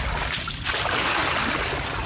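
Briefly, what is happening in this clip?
Muddy water sloshing and splashing as a woven bamboo scoop basket is swept through the shallows and lifted, water pouring out through its weave.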